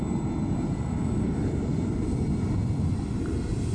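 Twinstar RC plane flying and approaching, its motor drone heard over a steady low rumbling noise.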